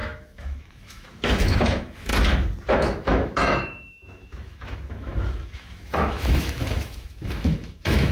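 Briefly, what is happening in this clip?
Irregular knocks and thuds of wooden boards and framing being struck and worked loose by hand, about a dozen in all.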